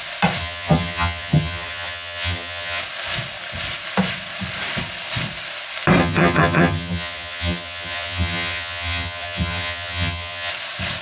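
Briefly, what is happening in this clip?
Vegetables and chicken sizzling in a frying pan while a wooden spatula stirs and scrapes through them.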